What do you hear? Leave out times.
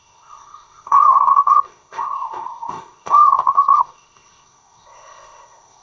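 Zebra dove (perkutut) cooing.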